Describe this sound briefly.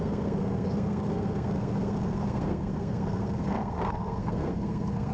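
Ducati V4 motorcycle engines idling in a steady, loud low note, the rider's own Streetfighter V4 SP closest to the microphone with the group's other Ducatis running alongside.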